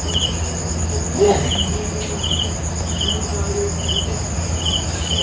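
A cricket chirping steadily in short trilled chirps, about one every two-thirds of a second, over a low steady hum.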